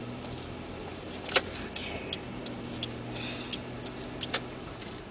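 Car engine running with a steady low hum, heard from inside the cabin while driving slowly in traffic. A few sharp ticks cut through it, the loudest about one and a half and four and a half seconds in.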